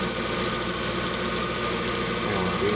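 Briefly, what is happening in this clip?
Small belt-driven metal lathe running steadily, its motor and drive giving a steady hum with fixed tones, while a center drill in the tailstock drill chuck is fed into a spinning bar of hot-rolled steel.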